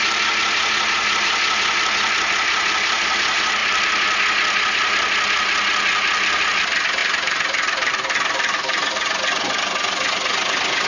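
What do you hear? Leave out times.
Narrow-gauge diesel locomotive engine running steadily as it hauls a train of wooden freight wagons slowly past, with the wagons rolling on the track.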